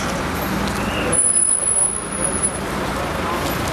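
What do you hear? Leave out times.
Steady low running of idling emergency-vehicle engines, with several people talking over it.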